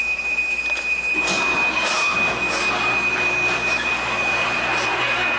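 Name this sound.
garage door opener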